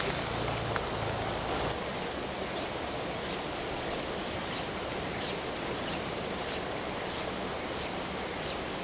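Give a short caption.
Steady hiss of a flowing river.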